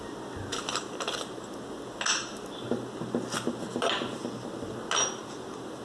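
Handling clicks and taps of a plastic 35 mm film canister and the Fomapan 100 film cassette taken out of it, with the film leader drawn out of the cassette. Several short, sharp clicks, the loudest about two seconds in.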